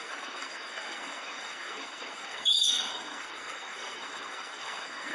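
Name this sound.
outdoor ambience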